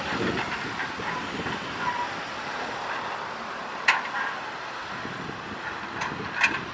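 Kobelco crawler excavator's diesel engine running under load as the boom lifts the bucket, a steady rumble that swells and eases. A sharp knock comes about three and a half seconds in and two more close together near the end.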